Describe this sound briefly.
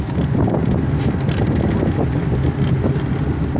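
Wind buffeting the phone's microphone: a loud, rumbling noise with irregular crackles.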